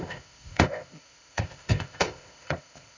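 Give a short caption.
Hammer striking a chisel on a vehicle's sheet-metal floor pan.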